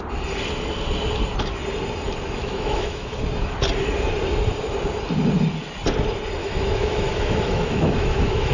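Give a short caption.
Dirt jump bike's knobby tyres rolling over gravel and the asphalt pump track, a continuous rumble with a steady hum, with wind rushing over the camera microphone. Scattered knocks from the bike hitting bumps and rattling.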